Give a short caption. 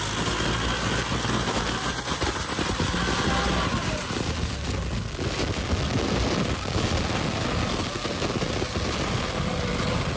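Kubota M6040SU tractor's four-cylinder diesel engine running steadily as the tractor moves across the field, a continuous rapid diesel clatter that swells and eases slightly in level.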